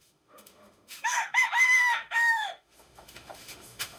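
A rooster crowing once, about a second in: a multi-part crow lasting about a second and a half, its last note falling in pitch.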